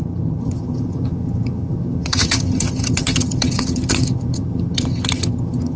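Small plastic zip bags of square resin diamond-painting drills being handled, crinkling and crackling in a cluster of sharp rustles between about two and four seconds in. A steady low hum runs underneath.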